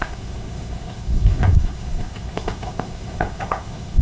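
Scattered faint clicks of a computer keyboard and mouse while editing code, over a steady low hum. Two short low rumbles, about one and a half seconds in and near the end.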